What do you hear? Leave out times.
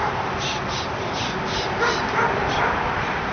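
Repeated short animal calls, some sharp and clicky, others pitched, scattered over a steady hiss.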